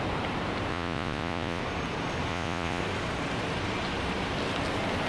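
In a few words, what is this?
road traffic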